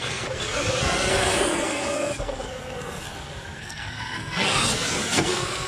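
Electric RC monster trucks driving fast on asphalt. The motors whine, rising and falling in pitch over tyre noise, in two louder passes: about half a second in and near four and a half seconds in.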